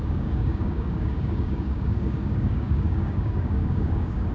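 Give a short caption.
Car driving at freeway speed, heard from inside the cabin: a steady, low road-and-tyre drone.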